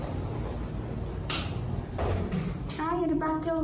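A low rustle, then two sharp knocks about two-thirds of a second apart, then a child's voice exclaiming near the end.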